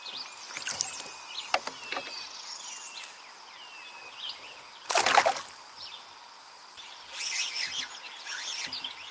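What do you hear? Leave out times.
Water sloshing and splashing in short, irregular bouts.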